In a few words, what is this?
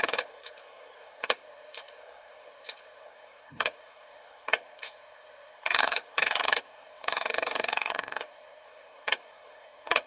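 leather tool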